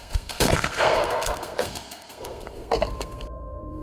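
A Beretta competition shotgun fired at a skeet target: one loud shot about half a second in, its report ringing out over the range for about half a second. A second, shorter sharp crack follows near the three-second mark.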